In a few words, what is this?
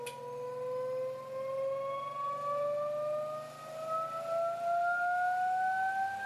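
electric motor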